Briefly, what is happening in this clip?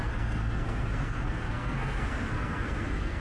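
City street traffic: passing cars with steady tyre hiss and engine hum.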